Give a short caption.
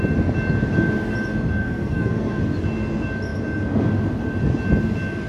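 Intermodal freight train's cars rolling past at speed: a steady rumble and clatter of steel wheels on the rails, with several short bursts of high-pitched wheel squeal.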